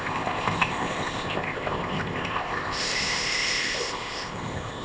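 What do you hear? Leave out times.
Underwater sound of a scuba diver breathing through a regulator.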